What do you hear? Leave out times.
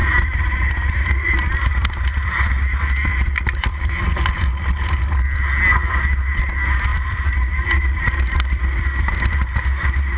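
Mountain bike descending a rough dirt singletrack: a loud, steady rumble of wind buffeting the microphone, mixed with the rattle of the bike and its tyres over the bumpy trail.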